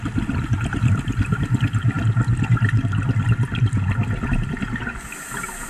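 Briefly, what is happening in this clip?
Scuba diver breathing through a regulator underwater.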